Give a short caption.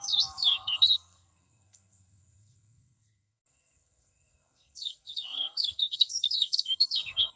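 Caged kecial kuning white-eye singing.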